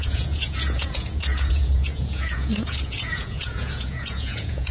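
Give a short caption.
Knife peeling a firm, unripe peach.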